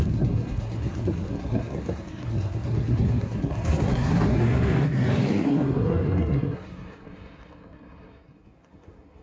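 Drag vehicle's engine at full throttle, its pitch climbing as it accelerates for a couple of seconds, then dropping away sharply about six and a half seconds in, leaving wind noise.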